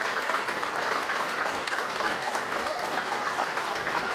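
Audience applauding in a standing ovation: many people clapping at once in a steady, dense patter.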